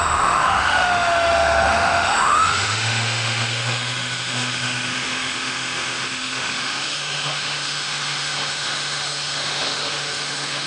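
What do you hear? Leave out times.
Motor and propeller of a radio-controlled T-28 model airplane in flight.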